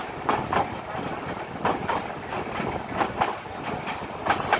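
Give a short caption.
Rangpur Express passenger coaches running at speed on the track, the steady rumble of the wheels broken by irregular clicks and clatter as they pass over rail joints.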